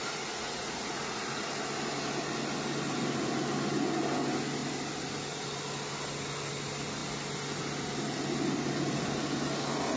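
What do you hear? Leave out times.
Pressure washer spraying through a flexible underbody lance into a van's wheel arch: a loud, steady hiss of the water jet with a low pump hum beneath.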